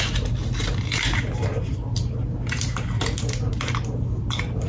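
A lipstick tube and its packaging handled by hand, giving a few faint scattered clicks and rustles of plastic, the sharpest near the start and about a second in.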